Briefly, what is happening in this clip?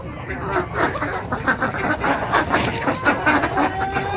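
A flock of desi chickens clucking and calling without pause, many birds overlapping.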